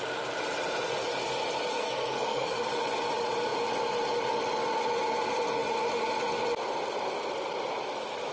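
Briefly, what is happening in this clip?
PopLite hot-air popcorn popper running: a steady fan-motor drone, with kernels rattling and popping in the chamber as they are blown about.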